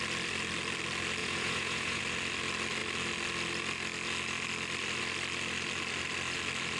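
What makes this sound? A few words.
air compressor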